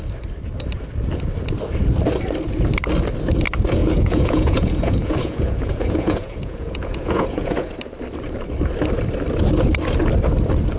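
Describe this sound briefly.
Mountain bike riding down a rough, rocky dirt trail: a continuous rumble of tyres over dirt and stones that swells and fades, with many sharp rattles and clicks from the bike.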